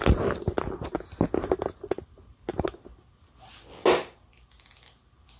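Handling noise from hands moving against the camera: a quick run of clicks, taps and rustles, then a few more, and one loud sharp burst about four seconds in.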